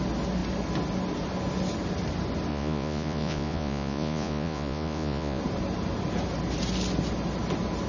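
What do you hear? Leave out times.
Steady drone of a ship's engines and machinery, with a constant low hum.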